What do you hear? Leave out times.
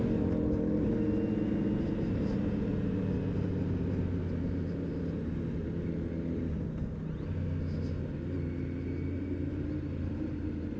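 Kawasaki Z900's inline-four engine heard from the rider's seat, pulling hard with its pitch sliding up and down as the bike accelerates.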